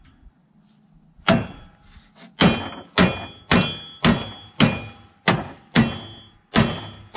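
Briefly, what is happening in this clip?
Metal clanking and scraping as a large adjustable wrench levers at the bent steel edge of a cracked finish mower deck.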